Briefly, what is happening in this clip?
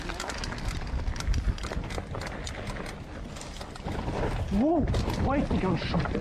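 Mountain bike ridden fast down a dirt forest trail: steady tyre noise on dirt and roots with constant clattering and rattling of the bike over bumps.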